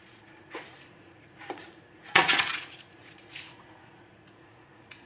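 Hands kneading stiff flour dough in a steel bowl: faint knocks and rubbing, with one louder sharp clatter about two and a half seconds in that lasts about half a second.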